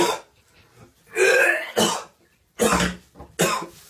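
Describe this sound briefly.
A man gagging and dry-heaving: about ten loud throaty retches in irregular bursts, some in pairs. He is pulling a clump of hair out of a shower drain.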